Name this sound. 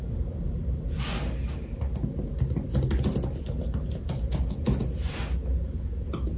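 handling objects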